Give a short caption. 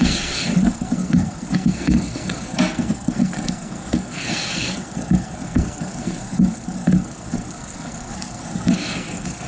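A small metal hand tool picking and scraping at a juniper bonsai's trunk, stripping bark to make a shari: irregular light taps and clicks.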